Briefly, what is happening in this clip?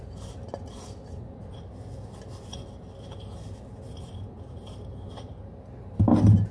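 Sesame seeds rustling and crackling as a sticky dough ball is rolled through them in a ceramic bowl, with scattered light ticks.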